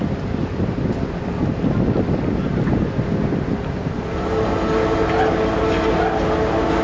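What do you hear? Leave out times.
Wind buffeting the microphone with a low rumble.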